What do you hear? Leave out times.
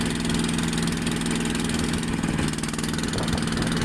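Engine of a wooden longtail fishing boat running steadily under way, a constant low drone, over the rush of water along the hull.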